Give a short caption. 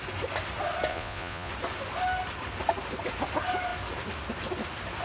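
Chickens clucking.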